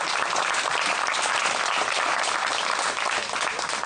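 Crowd of spectators applauding, many hands clapping together steadily.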